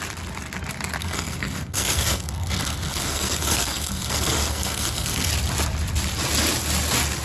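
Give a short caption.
Plastic packaging crinkling and rustling as a mailer parcel is opened and a plastic-wrapped lumbar pillow is unwrapped by hand.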